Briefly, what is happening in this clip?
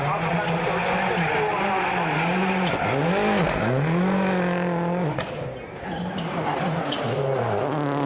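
Ford Focus RS WRC rally car's turbocharged four-cylinder engine revving hard, its pitch climbing and dropping again and again through gear changes and lifts, with tyre squeal as the car slides.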